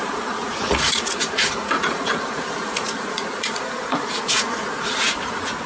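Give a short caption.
Honeybees buzzing in a steady hum from an opened hive, with scattered clicks and knocks of wooden frames and a metal hive tool.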